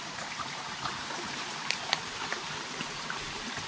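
Steady forest background hiss with a few faint clicks and snaps scattered through it, and a brief high note at the very end.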